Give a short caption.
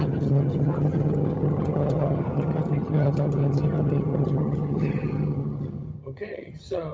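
Loud low rumble of wind buffeting the microphone outdoors.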